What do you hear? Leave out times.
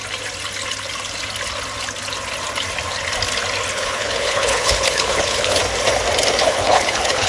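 G scale model train running on garden track.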